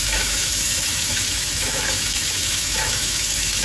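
Garlic and carrots frying in hot oil in a large pot, sizzling steadily, as handfuls of chopped green beans are dropped in.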